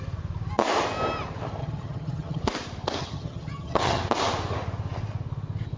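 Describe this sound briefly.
Small fireworks (petasan) going off.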